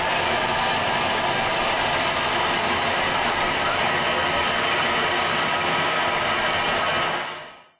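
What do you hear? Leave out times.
Train running.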